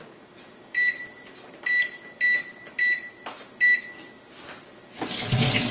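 KitchenAid Superba oven's touch-pad control beeping five short times as its keys are pressed to set the oven to 450 degrees. About five seconds in, a kitchen faucet starts running water into a stainless-steel sink.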